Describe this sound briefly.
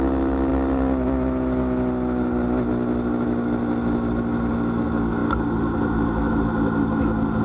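Vehicle engine heard from on board while cruising at a steady speed.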